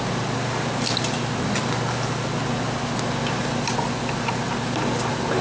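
A few faint, scattered clicks and rustles of hands handling yarn and crochet work while a new colour of yarn is picked up, over a steady low hiss.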